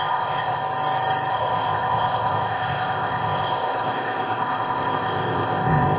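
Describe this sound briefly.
Electric bench motor spinning a small lapidary wheel with a steady hum, while a gemstone held on a stick is pressed against the wheel to shape it.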